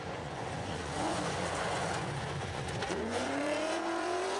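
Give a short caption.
Holden VE Commodore V8 rally car engine revving hard, its pitch climbing and dropping again and again as it accelerates, shifts gear and lifts for corners.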